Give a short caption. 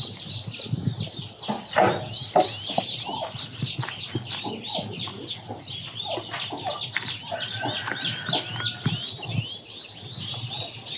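Birds chirping continuously in quick, high repeated notes, with a few sharp knocks and clicks from time to time.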